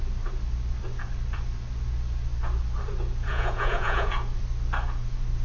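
Scattered light clicks and rubbing from hands working at a tankless electric water heater's open housing, with a denser rustling patch about halfway through, over a steady low electrical hum.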